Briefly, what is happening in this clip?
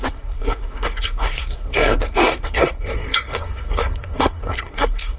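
Close-miked eating: slurping and chewing soft strips of food from a bowl of spicy broth, with many small clicks and scrapes of chopsticks against a glass bowl.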